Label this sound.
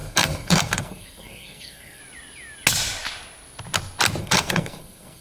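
rifle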